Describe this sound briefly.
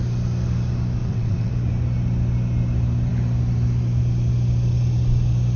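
Steady low machine hum that never changes in pitch or level, with a faint even hiss above it.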